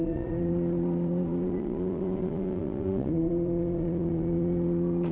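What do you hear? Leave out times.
Renault Clio 4 RS Cup race car's four-cylinder turbo engine, heard from inside the cabin, pulling hard under full throttle, its pitch climbing and dropping at each upshift.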